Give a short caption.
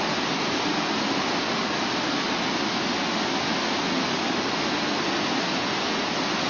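A steady, even rushing noise that holds at one level without change.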